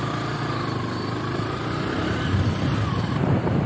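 A motorbike or scooter engine running as the two-wheeler rides off down the road, its low hum slowly getting a little louder.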